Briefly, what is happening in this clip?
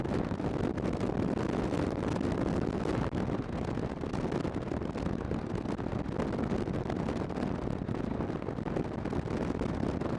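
Snowmobile running at a steady cruising speed along a snow trail.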